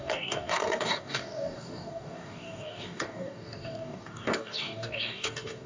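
A few sharp metallic clinks and a short rattle of hand tools and bolts as the bolts are started into the engine's accessory mount bracket. Birds chirp in the background.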